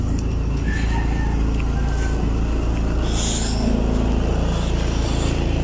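Car engine idling steadily while warming up after a cold start, a low even hum. A brief hiss comes about three seconds in.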